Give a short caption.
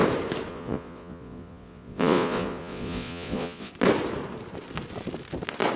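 A 50-shot, 1.2-inch fireworks cake (Kometa P7711 Atomówka) firing its shots one after another.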